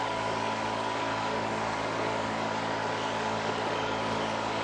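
Massey Ferguson 35 tractor engine running at a steady speed, heard from the driver's seat as the tractor drives along a road.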